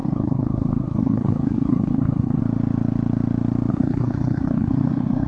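Single-cylinder engine of a modified TVS Apache RTR 160 dirt bike running at a steady, even speed as the bike rides along.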